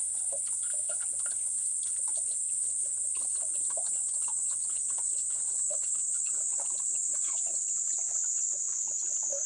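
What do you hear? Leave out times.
A steady, loud, high-pitched insect drone jumps in pitch a few times. Beneath it, aged vinegar trickles from a bottle into a large glass of liquid, with small scattered splashes and drips.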